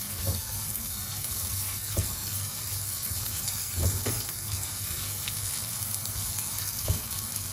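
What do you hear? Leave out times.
Sliced shallots sizzling steadily in hot oil in a non-stick wok, stirred with a silicone spatula that gives a few light scrapes and knocks against the pan.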